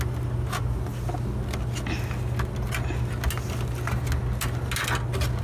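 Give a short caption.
Ribbon cables and plastic connectors rustling and clicking as they are pulled and pushed around inside an old desktop computer case, with scattered sharp clicks.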